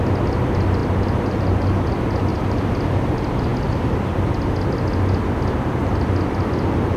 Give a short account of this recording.
stream sound, On the river bank, The distant train travels through, Dog barking, Bird call, Zoom H2n MS+XY